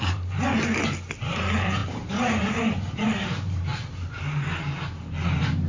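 Dog growling and panting during rough tug-of-war play: wavering low growls that rise and fall, over a steady low rumble.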